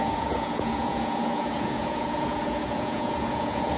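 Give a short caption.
Metal lathe running steadily, a low machine hum with a few sharp knocks of metal on metal.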